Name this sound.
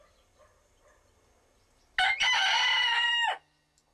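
rooster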